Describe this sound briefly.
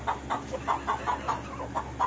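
Chickens.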